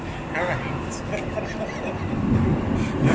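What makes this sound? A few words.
subway train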